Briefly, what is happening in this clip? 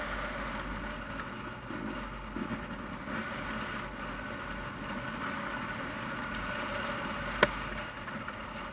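Steady rush of wind over the microphone of a camera mounted on a hang glider in flight, with two brief sharp clicks far apart.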